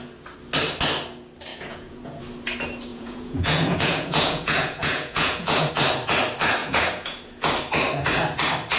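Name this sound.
hammer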